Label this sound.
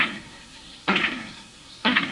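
wooden thud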